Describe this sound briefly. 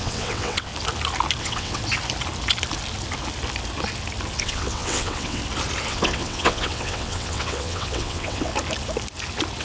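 Pre-grilled pork intestines (makchang) sizzling steadily on a cast-iron pot-lid griddle over charcoal, with many small crackles and chopstick clicks against the metal, and close-up chewing.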